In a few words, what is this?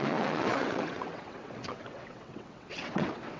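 kayak paddle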